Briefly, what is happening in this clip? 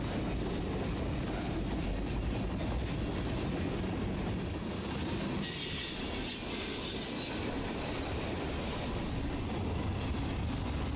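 Freight cars of a passing manifest train rolling by close at hand: steady wheel-on-rail noise, heaviest in the low end.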